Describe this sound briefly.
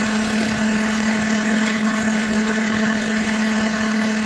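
Adam Drake two-stroke nitro engine in a Kyosho MP10 1/8-scale buggy idling steadily.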